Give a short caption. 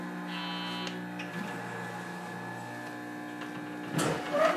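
Traction motors and inverter of a JR Kyushu 813 series electric train, heard in the motor car, pulling away from a stop.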